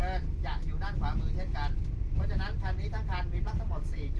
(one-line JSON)
{"title": "Wat Phong Benchaphat, Tambon Khao Noi, Amphoe Pran Buri, Chang Wat Prachuap Khiri Khan, Th - Zug nach Surathani Unterweisung", "date": "2017-08-05 12:15:00", "description": "In the train from Bangkok to Surathani the conductor is explaning something in quite some length (5 min.?) directly (not via intercom) to the travelers. I the end his translation for me says: no smoking.", "latitude": "12.39", "longitude": "99.93", "altitude": "9", "timezone": "Asia/Bangkok"}